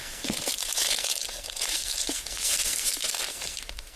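Plastic zip-top bags crinkling as they are handled, in a run of irregular rustles and sharp crackles.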